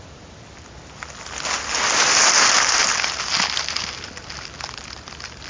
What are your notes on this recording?
soundscape composition for a dear friend. 2012.04.04, sounddevice 722, 2 x km 184 / AB.